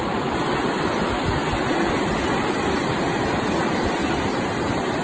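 Ocean surf breaking and washing over the beach in a constant rushing noise, with a low irregular rumble underneath.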